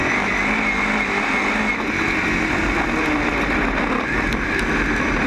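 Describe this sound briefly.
Dirt late model's V8 engine heard from inside the car at racing speed, its pitch climbing and falling again and again.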